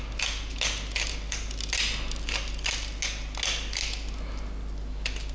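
Hand-twisted salt grinder grinding salt, a run of faint clicks about two or three a second, pausing about four seconds in and starting again near the end.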